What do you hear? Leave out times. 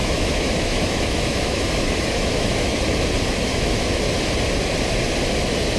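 Steady rush of water pouring over a low concrete weir into the river, an even, unbroken noise.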